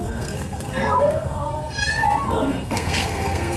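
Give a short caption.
Voices of children and adults talking and calling in the background.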